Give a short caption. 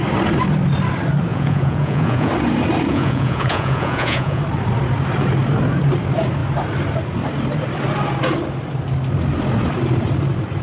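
Spoon and chopsticks clinking against a ceramic bowl and plate in short, scattered knocks, over a steady low hum.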